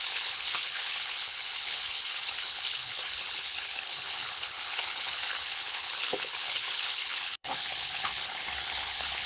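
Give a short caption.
Food frying in hot oil in a pan: a steady sizzle.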